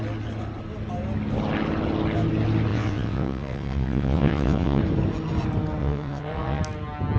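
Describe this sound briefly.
Radio-controlled aerobatic model airplane's engine and propeller running in flight.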